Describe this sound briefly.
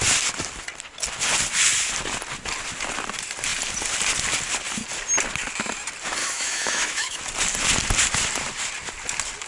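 ICE Adventure recumbent trike riding over a rough dirt and leaf-litter trail: tyre rolling noise with frequent irregular rattles and knocks from the frame and chain as it jolts over bumps.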